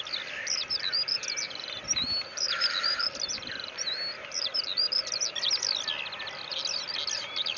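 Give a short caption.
Black grouse lek: a steady low bubbling chorus from the displaying males sits under a dense stream of quick, high, falling chirps from other birds.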